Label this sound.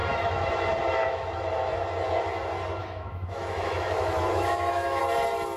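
train horn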